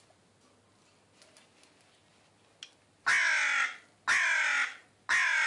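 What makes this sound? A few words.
crow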